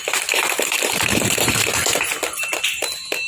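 A small group applauding by hand, a dense patter of claps that thins out and stops near the end.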